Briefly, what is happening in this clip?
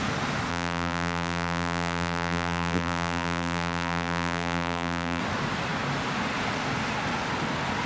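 Steady rumble of boat engines running on the channel, mixed with the wash of water.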